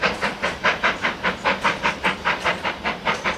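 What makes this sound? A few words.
steam locomotive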